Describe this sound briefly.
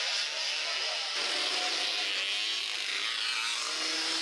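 Several motocross motorcycles racing on a dirt track, their engines revving up and down over one another as the riders work the throttle and gears through the turns.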